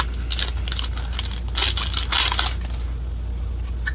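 Packaging being torn open by hand to get at a collectible pin: crinkling and tearing, with a short burst of rustling about two seconds in and a few small clicks around it.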